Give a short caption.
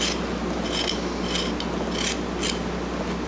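Whittling knife slicing thin shavings from a wooden carving.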